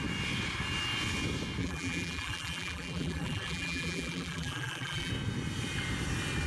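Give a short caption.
A McDonnell Douglas MD-80-series airliner's rear-mounted Pratt & Whitney JT8D turbofans running at taxi power, a steady jet noise with high whistling turbine tones that shift in pitch.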